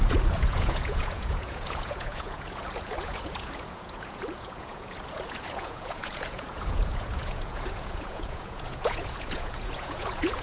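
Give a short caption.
Lake water lapping and splashing against a small wooden boat, with bare feet trailing in the water, in short irregular splashes.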